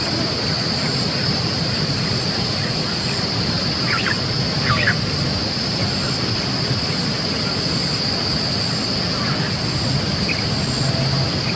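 Steady high-pitched insect chorus, crickets or similar, droning evenly in grassland, with a few short rising chirps about three and a half and four and a half seconds in.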